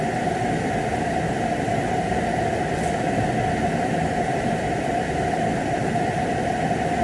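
Steady background noise: an even hiss with a faint constant hum, unchanging throughout, with no distinct events.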